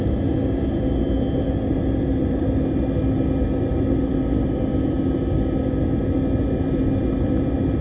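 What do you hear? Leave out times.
Steady drone of an airliner's engines and rushing air heard from inside the passenger cabin, with a constant low hum running through it.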